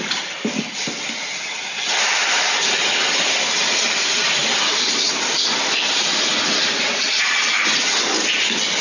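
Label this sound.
water spray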